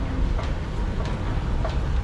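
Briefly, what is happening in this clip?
Steady low rolling rumble with many scattered sharp clicks, the running noise of an airport moving walkway and rolling luggage.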